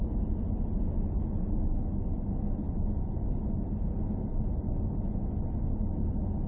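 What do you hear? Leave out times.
Car driving, heard from inside the cabin: a steady low rumble of road and engine noise, even in level, with no gear changes or revving.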